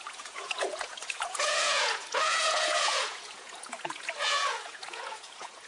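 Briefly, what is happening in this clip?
Water trickling and splashing as a young African elephant wades and drinks at a waterhole. Several short, high-pitched animal calls with a clear pitch sound over it.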